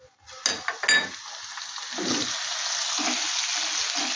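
Chopped green chillies sizzling in hot mustard oil and cumin in a wok, stirred with a spatula. Two knocks about a second in, then the sizzle builds and holds steady.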